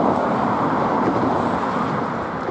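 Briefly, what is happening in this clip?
Road traffic passing a level crossing.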